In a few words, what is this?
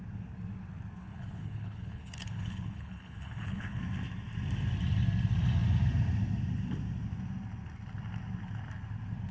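pickup truck engine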